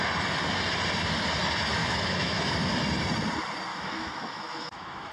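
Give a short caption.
Passenger coaches rolling past close by: a steady, loud rush of wheels on rail and air.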